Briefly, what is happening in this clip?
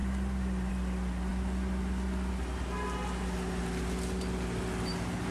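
Ferrari 488's twin-turbo V8 idling steadily.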